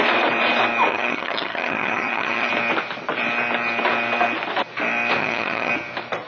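Ship's alarm buzzer sounding in blasts of about a second, repeated roughly every second and a half: the call to scramble the helicopter crews. Quick clatters of running feet come near the start.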